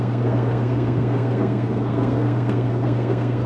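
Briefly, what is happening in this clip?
Washing machine running: a steady hum with water noise, too loud.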